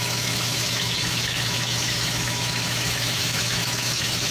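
Flour-coated chicken pieces frying in lard at about 350 °F in a skillet: a steady sizzle with occasional small pops.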